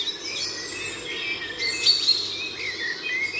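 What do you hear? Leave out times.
Many small birds chirping and twittering continuously in quick, high calls, over a steady low background hiss.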